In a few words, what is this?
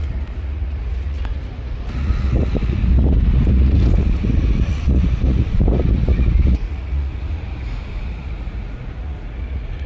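wind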